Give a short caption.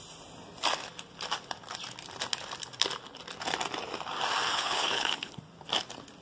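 A small zip-lock plastic bag crinkling in the fingers as tiny beads are shaken out of it, in short bursts on and off.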